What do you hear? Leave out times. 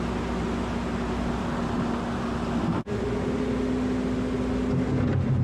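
Diesel engine and hydraulics of a Menzi Muck spider excavator running steadily.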